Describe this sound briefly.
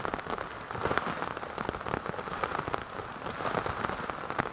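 Heavy rain falling steadily, with a dense spatter of separate drops striking close by.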